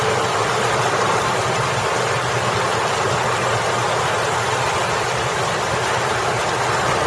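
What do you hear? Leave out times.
Water spilling over a boulder fountain, a steady splashing, over the low engine hum of road traffic.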